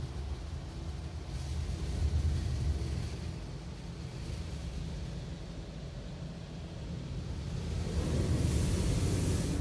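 Automatic car wash working over the car, heard from inside the cabin: a steady low rumble, with a louder hissing rush against the glass from about eight seconds in that eases off near the end.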